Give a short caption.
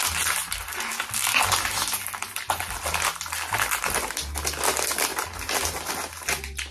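Crinkling plastic snack packaging as a small pack of Cheez-It crackers is handled and opened.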